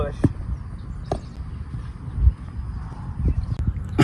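Wind rumbling on the microphone, with a voice trailing off at the start and two sharp clicks about half a second and one and a half seconds in.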